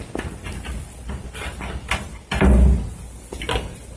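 Light clicks and rustles with one dull, heavy thump a little past halfway through.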